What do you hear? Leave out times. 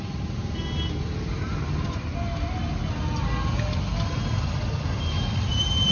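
KTM motorcycle engine running with its silencer opened up: a loud, steady low exhaust rumble that builds slightly.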